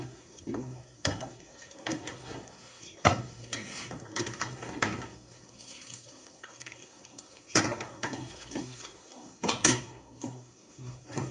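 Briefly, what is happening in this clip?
Wooden spoon stirring thin béchamel in a stainless steel saucepan: the liquid sloshes, and the spoon scrapes and knocks irregularly against the pan's sides and bottom.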